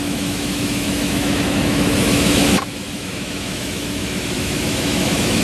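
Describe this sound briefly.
Steady machine-shop noise: a constant machine hum under a broad hiss, with a few light metal clinks. The level drops suddenly several times.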